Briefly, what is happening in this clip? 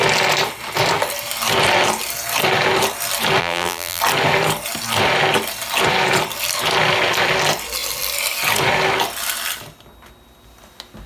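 Hand-held immersion blender pureeing a thick mixture of raw chicken, egg and cheese in a plastic measuring cup.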